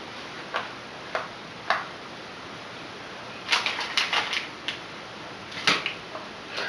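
Hands working in hair and adjusting metal wave clips: scattered short clicks and rustles, with a quick run of them about three and a half seconds in.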